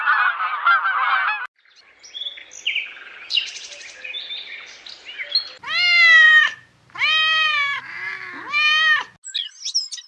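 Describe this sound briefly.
A series of separate animal sound clips run one after another.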